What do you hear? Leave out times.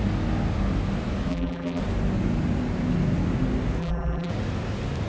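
Steady low background rumble and hiss with no distinct event, only a few faint ticks.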